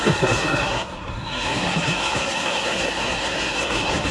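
Electric drive motor and gearbox of a radio-controlled rock crawler whining under load as it crawls up a steep dirt bank. The high steady whine drops out briefly about a second in, then holds level.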